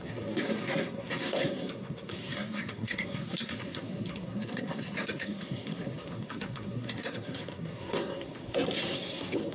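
A cooking fire crackling, with scattered clicks and knocks as larger pieces are put in, and one sharper knock about seven and a half seconds in.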